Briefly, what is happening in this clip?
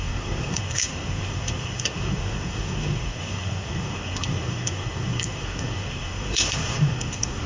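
A Samsung C3510 Genoa phone's plastic housing being worked open with a small screwdriver: scattered sharp small clicks and snaps of plastic and metal.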